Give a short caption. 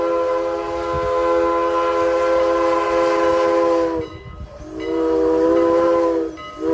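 Canadian National No. 89, a 2-6-0 steam locomotive, sounding its multi-note chime whistle in blasts.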